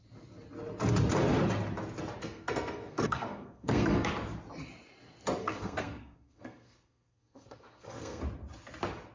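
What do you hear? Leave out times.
A microwave oven's loose sheet-metal outer cover clattering and banging as it is worked back onto the chassis, with sharp knocks and rattles as the oven is shifted and turned on a plastic bin.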